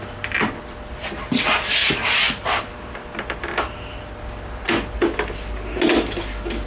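Interior trim on a Porsche 924 door being pried at with a screwdriver. There is scraping and rubbing about a second in, then several sharp clicks and knocks.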